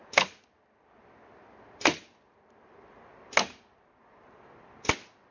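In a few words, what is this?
air rifle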